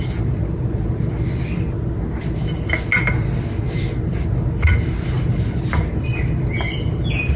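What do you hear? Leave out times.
Wooden rolling pin rolling out bread dough on a stone countertop, with scattered sharp clicks and knocks as the pin and hands touch down on the counter.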